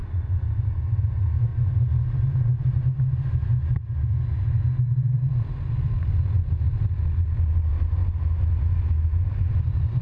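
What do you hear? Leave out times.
ATV (quad bike) engine running steadily while riding along a dirt road, with a heavy low wind rumble on the microphone.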